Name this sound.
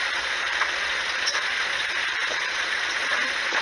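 static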